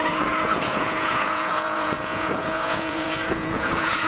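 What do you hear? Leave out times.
BMW drifting in circles: the engine is held at high revs while the rear tyres spin and squeal, the revs dipping briefly and climbing back several times.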